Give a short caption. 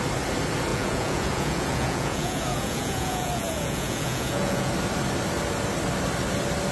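Jute mill machinery running: flyer spinning frames and yarn winding machines making a loud, steady mechanical din.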